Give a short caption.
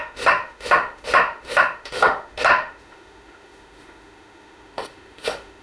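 Kitchen knife chopping vegetables on a wooden cutting board.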